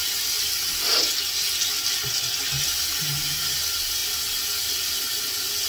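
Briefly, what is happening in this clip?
Tap water running steadily into a sink, an even hiss.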